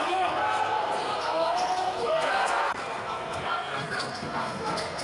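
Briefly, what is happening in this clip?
Live game sound of basketball in a large indoor arena: the ball bouncing on the hardwood, with voices from players and spectators. Several game clips are cut together, so the sound changes abruptly a few times.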